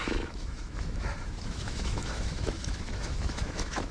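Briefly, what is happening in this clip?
Mountain bike riding downhill on a forest dirt trail: a steady low rumble of tyres over dirt, rocks and dry leaves.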